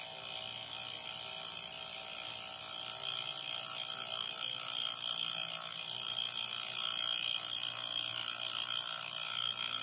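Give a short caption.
CNC router spindle with a fly cutter skimming the top face of a hardwood block.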